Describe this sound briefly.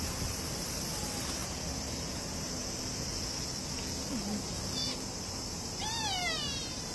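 Steady outdoor background with a constant high insect drone.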